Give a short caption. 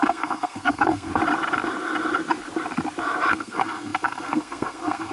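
Footsteps climbing steps.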